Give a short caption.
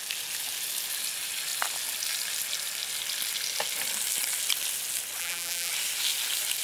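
Coated whole trout frying in olive oil in a pan on a portable camp stove.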